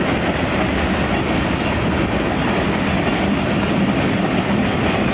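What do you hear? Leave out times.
Freight train rolling past with flatcars of armoured vehicles: the steady, continuous noise of loaded cars running on the rails.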